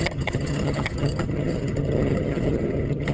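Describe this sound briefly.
Downhill mountain bike rolling fast over a gravel dirt trail: heavy wind buffeting on the camera microphone and tyre rumble, with scattered sharp clicks and rattles as the bike jolts over bumps.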